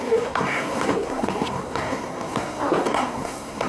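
An American Saddlebred gelding walking on a straw-bedded barn floor: a few scattered, irregular hoof steps, with faint voices in the background.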